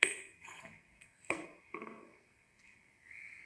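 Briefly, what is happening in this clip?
A few sharp clicks and knocks.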